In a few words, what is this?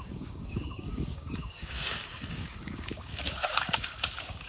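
fish splashing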